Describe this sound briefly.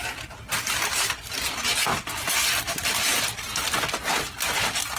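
Aluminium foil crinkling and rustling as it is pulled open and handled, with metal tongs clicking.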